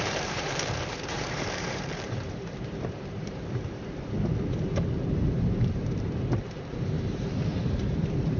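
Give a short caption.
Rain falling on a car's windscreen and roof, heard from inside the cabin, over the low rumble of the car driving on a wet road.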